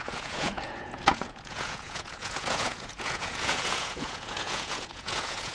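Plastic packaging crinkling and cardboard rustling as a ceiling speaker is unpacked from its box by hand, with one sharp click about a second in.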